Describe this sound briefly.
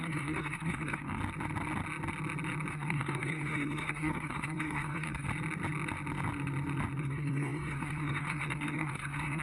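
Tricopter's three electric motors and propellers, heard from the camera on board: a loud, steady buzzing hum with several held pitches that waver slightly as it holds its flight in strong wind.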